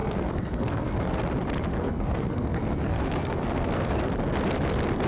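Loud wind buffeting the microphone: a steady low rumble broken by rapid crackles.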